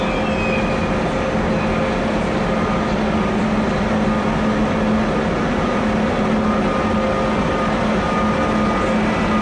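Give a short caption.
Siemens Taurus electric locomotive moving slowly, its traction equipment giving a steady electric hum.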